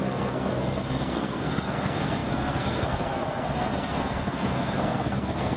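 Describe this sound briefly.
Royal Navy AgustaWestland AW101 Merlin helicopter flying low and close, its three Rolls-Royce Turbomeca RTM322 turboshaft engines and main rotor making a loud, steady roar with a constant high whine.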